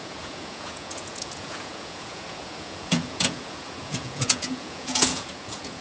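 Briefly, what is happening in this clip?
Metal clicking and clattering as the thin panels of a folding stove windscreen are handled, unfolded and stood around a small stainless wood stove. The clicks come in irregular flurries, some with a brief metallic ring.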